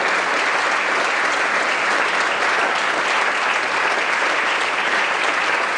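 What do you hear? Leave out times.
Large theatre audience applauding, a dense, steady clapping that keeps on without a break.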